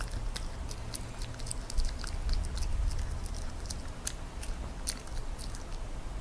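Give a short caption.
A small dog chewing noodles: a run of quick, irregular clicks and smacks of its jaws and mouth.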